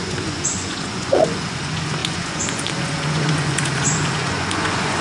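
Nursing kittens: faint suckling with tiny high squeaks and clicks, and one short squeak about a second in.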